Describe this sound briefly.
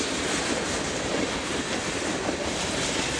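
Freight cars of a CSX freight train rolling past close by, steel wheels clattering over rail joints in a steady loud rumble.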